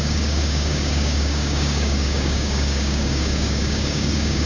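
Motorboat engine running steadily under way, with a deep hum and a rushing hiss of wind and water over it. It cuts off abruptly near the end.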